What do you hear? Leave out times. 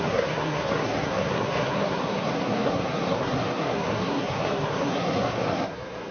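Steady rush of a river's flowing water.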